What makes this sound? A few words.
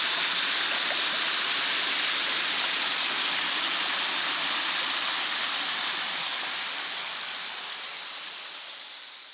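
stream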